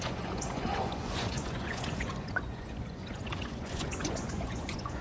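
Shallow canal water running, with many small splashes and drips as a hand in the water releases a chub.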